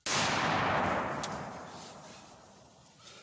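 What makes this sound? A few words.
shotgun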